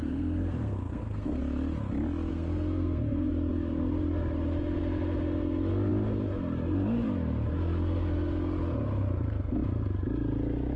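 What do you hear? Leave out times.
KTM dirt bike engine running under riding load, its pitch rising and falling over and over as the throttle is worked over rough trail.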